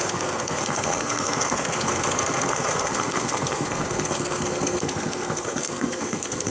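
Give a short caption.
Small Stirling hot-air engine with a vertical crankshaft and horizontal flywheel running: a steady, even mechanical whirr and rattle with a strong high hiss.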